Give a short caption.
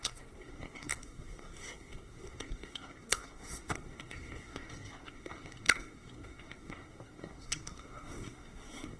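Close-miked biting and chewing of crisp-fried qazmaq, the crust from the bottom of a plov pot: quiet mouth sounds with sharp, irregular crunches. A faint steady hum runs underneath.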